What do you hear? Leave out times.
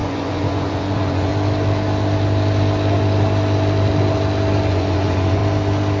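Steady hum of aquarium equipment, the submersible water pump and the air supply to the bubbling air stone, over an even hiss of moving water and bubbles.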